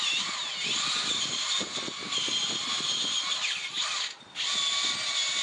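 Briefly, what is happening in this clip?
Small power drill running against the wheel-hub studs to clean their threads, with a high steady motor whine over a scraping rattle.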